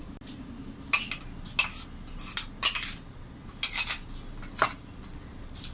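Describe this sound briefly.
A steel spoon scrapes and clinks against a small ceramic bowl while potato fry is served out of it onto a plate of rice.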